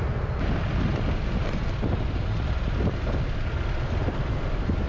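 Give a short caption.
Maxi-scooter ridden at road speed, heard from a camera on the bike: steady wind noise on the microphone over the engine and tyres.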